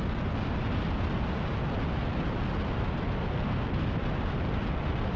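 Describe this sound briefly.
Steady roar of wind buffeting an action camera's microphone on a moving motorbike, mixed with engine and road noise, with no let-up.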